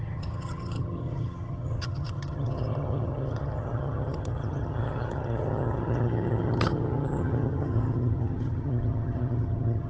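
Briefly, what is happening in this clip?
A low rumble.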